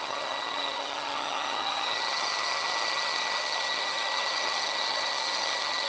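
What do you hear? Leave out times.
Electric heat gun, a Harbor Freight unit of about 1600 watts, running steadily: a continuous blowing rush with a motor hum and a thin whistle that comes and goes. It is blowing hot air to shrink heat-shrink tubing over a PL-259 coax connector.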